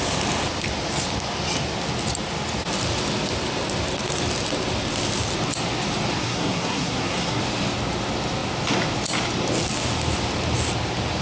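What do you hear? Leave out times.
Lamb chops sizzling over charcoal on a wire grill, a steady hiss with surges of louder sizzle now and then.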